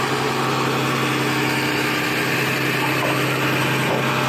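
A vehicle engine idling steadily, with a couple of faint light clicks near the end.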